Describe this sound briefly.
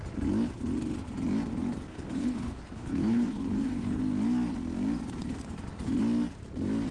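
Dirt bike engine running and revving up and down again and again with the throttle, with a few short drops where the throttle closes.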